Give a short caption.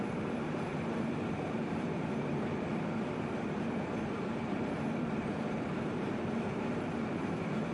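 Heavy lathe boring a deep 90 mm hole in an Inconel 625 bar at about 68 rpm, with coolant pouring over the cut: a loud, steady machining noise.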